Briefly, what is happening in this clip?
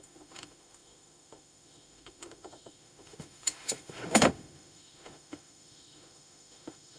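Hand tools clicking and knocking against a hydraulic pump as its brass hose fitting is worked loose with pliers: scattered sharp metal clicks.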